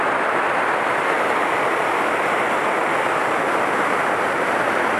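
Waterfall on a forest stream, water cascading down rock ledges in a steady, unbroken rush.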